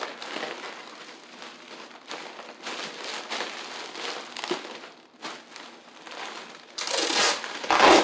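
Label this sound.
bubble wrap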